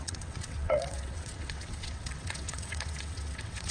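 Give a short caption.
A cooking fire crackling, with scattered irregular pops over a low steady rumble.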